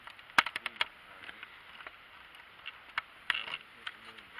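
Irregular sharp clicks and crackles of handling noise on a handheld camcorder. A faint low voice comes in about three and a half seconds in.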